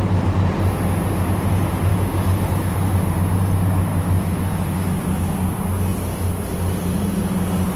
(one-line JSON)
{"title": "華源村, Taimali Township - the waves", "date": "2014-09-05 19:35:00", "description": "Traffic Sound, Sound of the waves\nZoom H2n MS +XY", "latitude": "22.66", "longitude": "121.03", "altitude": "13", "timezone": "Asia/Taipei"}